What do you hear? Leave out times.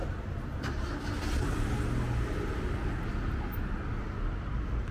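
City street traffic: cars driving past close by, engine and tyre noise swelling and fading as vehicles pass, with a couple of brief high-pitched beeps.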